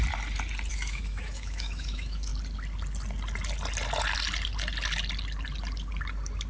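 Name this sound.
liquid pouring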